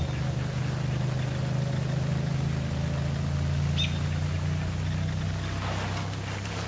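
A distant engine drones steadily and low, with a faint tone that slowly sinks in pitch. Three short, high chirps come a few seconds apart, at the start, about four seconds in and near the end.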